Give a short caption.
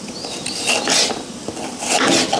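Kitchen knife slicing raw bitter gourd into thick rounds on a wooden cutting board.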